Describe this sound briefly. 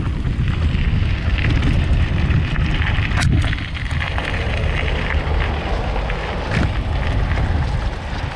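Wind buffeting the microphone while a bicycle is ridden along a trail, a steady rumble with tyre and frame noise. A few sharp knocks come through along the way.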